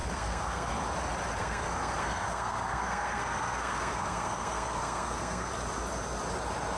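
Insects calling steadily in woodland: two thin high tones held throughout, over a broader hiss that swells about two and a half seconds in and slowly fades.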